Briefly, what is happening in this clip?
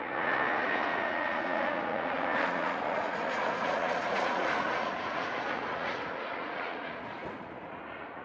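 Jet airliner passing close by: engine noise with steady high whining tones.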